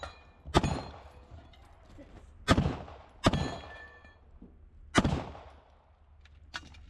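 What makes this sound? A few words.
gunshot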